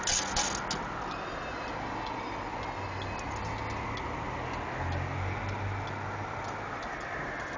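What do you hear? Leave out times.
Franz Hermle wall clock's platform-escapement movement ticking steadily.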